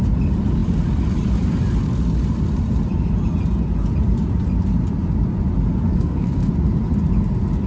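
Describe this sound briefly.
Boeing 737-8 MAX's CFM LEAP-1B engines at takeoff thrust, heard from inside the cabin as a loud, steady, deep rumble with a thin steady whine, as the jet rolls down the runway and lifts off.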